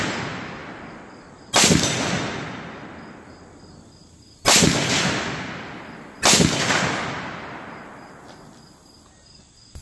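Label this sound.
rifle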